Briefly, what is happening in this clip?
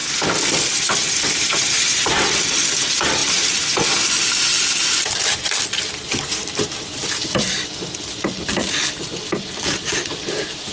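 Meat sizzling in a frying pan while a utensil stirs it, with frequent clicks and scrapes against the pan.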